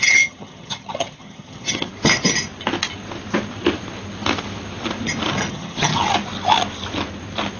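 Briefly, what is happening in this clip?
Ice cubes being crunched and chewed close to the microphone.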